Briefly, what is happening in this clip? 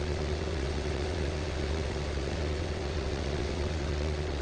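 Cessna 172's piston engine and propeller running steadily in flight, heard from inside the cockpit as a loud, unchanging deep drone with a steady hum above it.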